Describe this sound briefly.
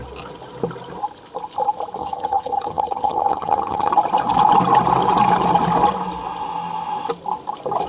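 Underwater sound of scuba divers breathing: long stretches of bubbling from exhaled air.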